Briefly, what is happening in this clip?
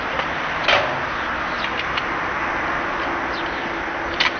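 Metal clanks of a railway ground frame's levers being worked by hand to set the points. There are several sharp knocks.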